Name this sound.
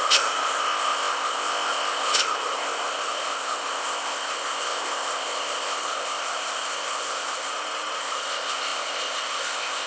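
hum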